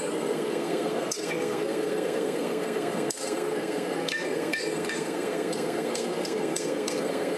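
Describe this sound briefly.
Hand hammer striking a slot punch held on steel bar stock on an anvil, cutting slots for dagger guards: a long series of sharp metal-on-metal blows at an uneven pace, with brief ringing. A loud, steady rushing noise runs under the blows.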